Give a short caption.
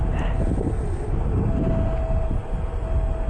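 Gusty wind rumbling on the microphone, with a steady thin whine running underneath.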